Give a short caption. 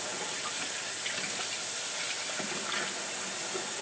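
Kitchen tap water running steadily into a sink.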